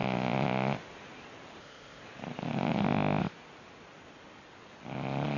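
Orange tabby cat snoring in its sleep, one rasping snore about every two and a half seconds, each lasting about a second.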